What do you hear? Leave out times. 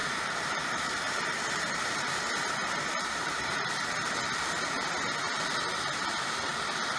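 Handheld gas torch flame hissing steadily while it heats a copper tubing coil for brazing.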